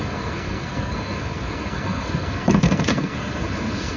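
Steady rush of flowing water, with a quick cluster of sharp clicks and knocks about two-thirds of the way through.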